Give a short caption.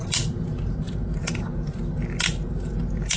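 Bean slider fidget toy being slid back and forth in the hand.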